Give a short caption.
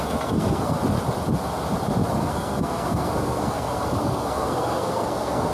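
Outdoor noise of construction machinery with indistinct voices.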